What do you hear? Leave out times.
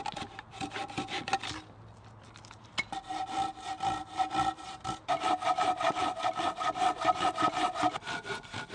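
Hand saw cutting across a log with fast, even back-and-forth strokes, the blade giving a ringing tone under the rasp of the teeth.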